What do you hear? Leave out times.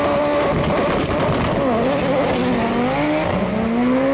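Manual-transmission drag cars launching off the line and accelerating down the strip.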